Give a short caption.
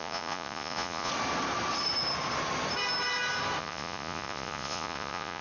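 Fire truck siren sounding as the truck pulls away, holding near one pitch with slow dips and rises, over city traffic.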